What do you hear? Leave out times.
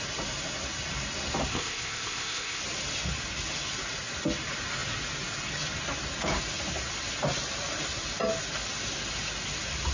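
Dishes being washed by hand at a kitchen sink.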